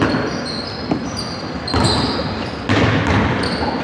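Basketball bouncing on a hardwood gym floor as it is dribbled up the court, a few bounces about a second apart, with short high sneaker squeaks from players running, in a gym's echo.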